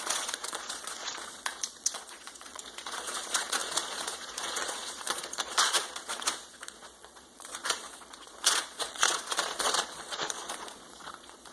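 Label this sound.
plastic tarp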